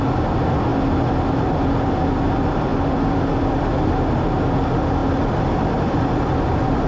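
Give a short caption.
Fighter jet cockpit noise in flight.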